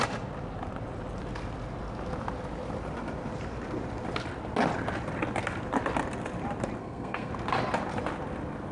The Metronome in Letna Park is a topsy-turvy pendulum, enthroned over and giving a pace to the city. When in this place they started blowing up a large row of soviet leader statues, one at a time, the free space was quickly seized by skateboarding youth. And the Metronome goes swinging on and on.